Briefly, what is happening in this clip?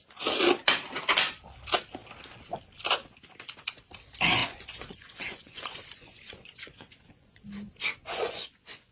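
People slurping and chewing rice noodles: an uneven string of short, wet slurps and mouth sounds with brief pauses between them.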